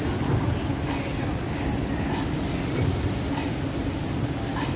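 Steady low rumble of city traffic noise, with faint, indistinct voices of people nearby.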